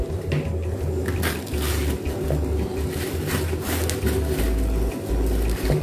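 Bananas being peeled by hand: soft tearing of the peel, with a few brief crackles from handling it over a plastic bag, over a steady low hum.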